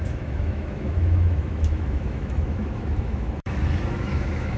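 Steady low rumble of outdoor background noise, without distinct events, that cuts out for an instant about three and a half seconds in.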